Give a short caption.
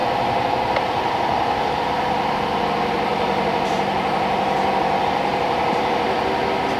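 Steady hum of running shop machinery, with several steady tones held at one pitch throughout.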